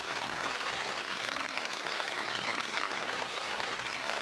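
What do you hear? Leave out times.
Heavy downpour falling steadily: a dense, even hiss of rain.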